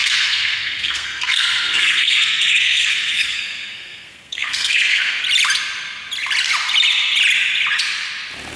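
Budgerigars chattering and warbling in rapid bursts of chirps, breaking off briefly about halfway through.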